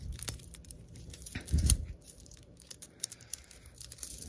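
Soft handling noises: crinkling plastic packaging and small clicks of beaded bracelets as they are slipped onto a wrist, with one louder rustle about two seconds in.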